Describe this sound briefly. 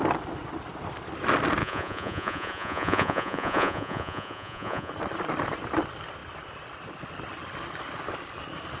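Wind buffeting the microphone on a moving motorcycle, in irregular gusts, over the steady noise of the bike's engine and tyres on the road.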